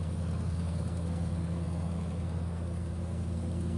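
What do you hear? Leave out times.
Dodge Power Ram pickup's engine running steadily at idle.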